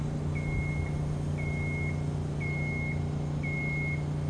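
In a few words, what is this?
scissor lift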